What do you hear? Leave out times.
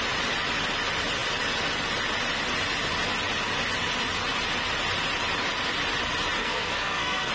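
Band sawmill running steadily as it saws a large mahogany log into planks: an even, unbroken machine noise with a few constant tones.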